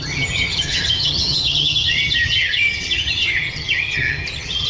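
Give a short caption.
Songbirds singing and chirping almost without pause: quick high twitters and trills, over a low steady rumble.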